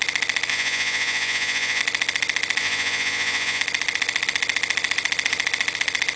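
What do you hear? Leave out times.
Film projector running: a steady, fast mechanical clatter and whir that does not change.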